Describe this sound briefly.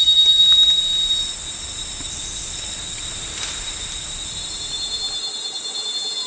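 Steady high-pitched drone of jungle insects, with a fainter higher tone above it.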